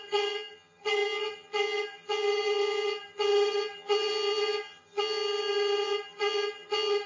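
A motorbike electric horn fitted to a bicycle and run off a rechargeable battery, sounded from a handlebar push-button in about eleven steady-pitched honks. Some are short beeps and some are held for about a second.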